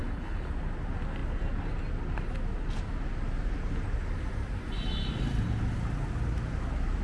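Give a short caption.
Street traffic: cars passing with a steady low rumble.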